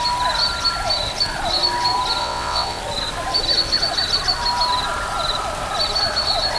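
Tropical nature soundscape of whistled bird calls, a run of short repeated swooping calls and a pulsing high-pitched insect chirp.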